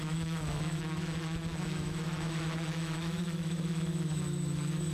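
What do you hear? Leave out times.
Quadcopter's electric motors and propellers buzzing in flight, heard up close from the onboard camera.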